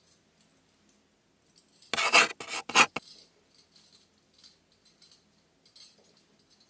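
A short scraping noise of three or four quick strokes about two seconds in, with faint clinks and ticks around it.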